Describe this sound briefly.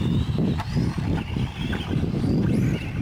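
Radio-controlled racing cars' motors whining, rising and falling in pitch as they speed up and slow down around the track, over a gusty rumble of wind on the microphone.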